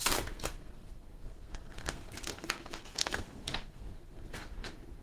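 Foil wrapper of a trading-card booster pack crinkling and tearing in a series of irregular crackles as the pack is opened by hand.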